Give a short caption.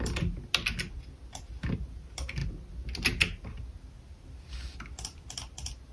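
Typing on a Logitech full-size membrane keyboard.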